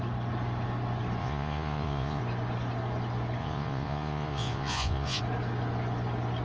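Aquarium filtration running: a steady low hum with a constant trickle of water. A quick cluster of three clicks comes about four and a half seconds in.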